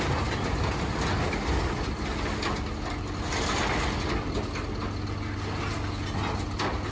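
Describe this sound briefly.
A tractor's diesel engine idling steadily close by, with scrap metal clanking and crashing as a grab digs into and lifts it out of a steel trailer: a few knocks early on.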